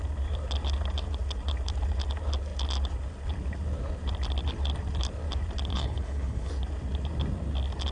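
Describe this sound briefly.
Bicycle tyres rolling along a dirt-and-gravel track, with wind rumbling on the microphone.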